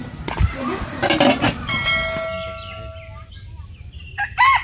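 A rooster crowing near the end, after a few knocks and clatter in the first half.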